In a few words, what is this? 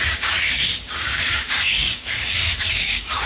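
lint roller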